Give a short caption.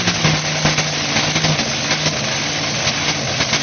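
Supercharged, alcohol-injected 468 cubic-inch big-block Chevy V8 in a drag boat, bursting into life on the first startup of a fresh engine build and running loud.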